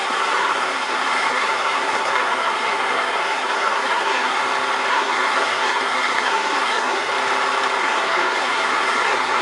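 Wells-Index vertical milling machine running steadily, its spindle turning an edge finder: an even machine hum with several steady tones.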